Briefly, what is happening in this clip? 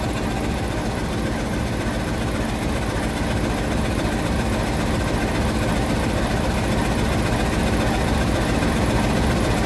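Diesel engine of a KTMB Class 26 'Blue Tiger' diesel-electric locomotive running steadily at close range, growing slightly louder.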